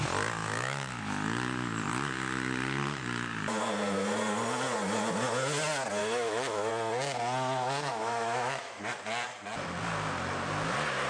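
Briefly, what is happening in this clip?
Enduro dirt bike engines revving up and down hard as riders pass one after another on a muddy trail. Engine pitch rises and falls with throttle and gear changes, and the sound changes abruptly a few times where separate passes are cut together.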